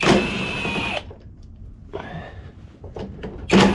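Cordless drill-driver with a socket spinning out two 7/16-inch bolts, in two steady runs of about a second each, one near the start and one near the end, with small clicks between.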